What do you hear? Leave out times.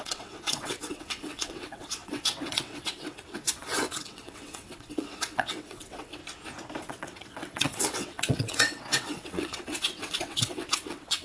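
A person eating dumplings noisily.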